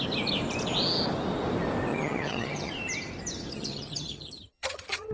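Outdoor ambience of a soft, steady hiss with small birds chirping in short repeated trills. It fades out near the end, and after a brief silence a few sharp clinks begin.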